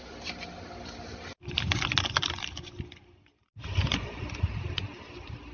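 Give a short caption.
Hands handling stationery: small taps and clicks.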